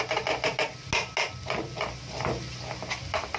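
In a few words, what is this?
knife chopping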